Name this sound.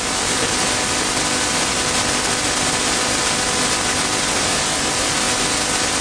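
static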